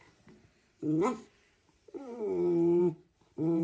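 Dachshund whining in drawn-out pitched calls: a short one about a second in, then a longer one that starts higher and slides down before holding steady, and another beginning near the end.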